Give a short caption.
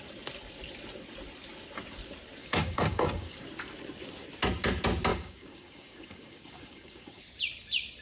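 Sharp knocks on a bamboo roof frame as slats are fixed across the rafters.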